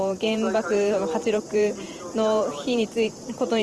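A young woman speaking Japanese, over a steady high-pitched drone of cicadas in the trees.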